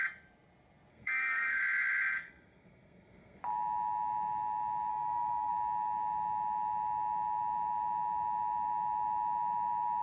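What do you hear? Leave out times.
Emergency Alert System audio from a DASDEC II.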